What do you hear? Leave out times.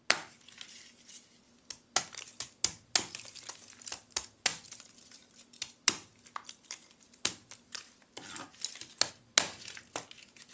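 Lumps of charcoal being chopped into small pieces with a blade.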